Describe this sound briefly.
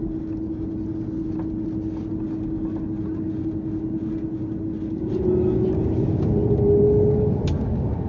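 Airbus A330-300 jet engines heard from inside the cabin: a steady low hum with a faint whine while taxiing.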